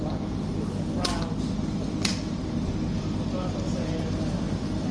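A steady low mechanical hum, with faint voices in the background and two sharp clicks about a second apart near the middle.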